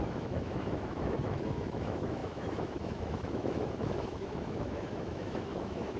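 Wind buffeting the microphone over the steady rush of a moving boat on open water, an even, unbroken noise with no distinct engine tone.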